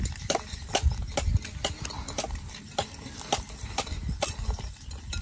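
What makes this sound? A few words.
chopsticks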